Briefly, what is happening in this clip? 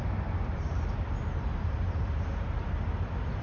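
Steady low rumble of road traffic and engines around an urban roadside, with a few faint bird chirps now and then.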